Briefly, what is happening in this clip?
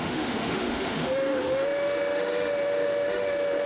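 Steam whistle of Southern Pine Lumber Co. locomotive #28, heard from inside the cab as the engineer pulls the cord.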